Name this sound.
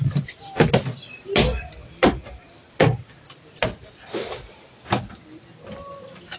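footsteps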